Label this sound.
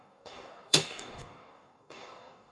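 rifle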